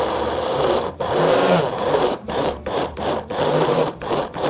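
Electric stick blender on its mini chopper attachment grinding boiled chickpeas into a paste, run in on-off pulses: two bursts of about a second each, then a run of quicker, shorter pulses.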